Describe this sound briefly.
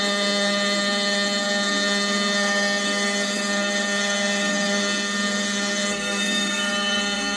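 AC TIG welding arc from an AHP AlphaTIG 200X set to 200 Hz AC frequency, welding aluminum.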